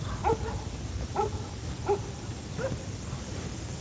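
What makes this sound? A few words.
dog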